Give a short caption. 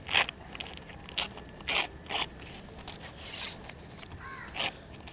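Newspaper being torn into strips along the edge of a ruler, in a string of short rips and rustles.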